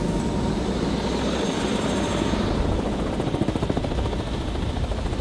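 Helicopter on the ground with its main rotor still turning: a loud, rapid, even beating of the blades. The sound grows louder right at the start as the cabin door is opened.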